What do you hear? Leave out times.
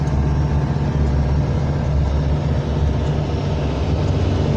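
Steady engine drone and road noise of a heavy vehicle heard from inside its cab, moving slowly in traffic.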